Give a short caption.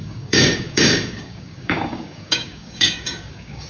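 Blacksmith's hammer tapping a forged scroll on the anvil face to correct its curl, each tap with a short metallic ring. A few faint taps come first.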